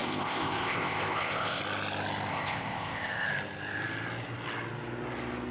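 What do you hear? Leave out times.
Single-engine propeller aerobatic plane flying overhead, its piston engine and propeller drone sliding down and up in pitch as it passes and manoeuvres.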